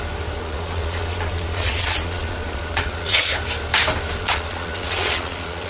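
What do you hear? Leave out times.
Several short, scratchy rubbing sounds of hand on hair and hoodie fabric, over a steady low hum.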